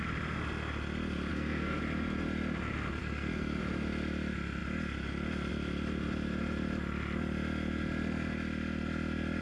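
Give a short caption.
Dirt bike engine running while being ridden. Its pitch dips and climbs again and again as the throttle is rolled off and on.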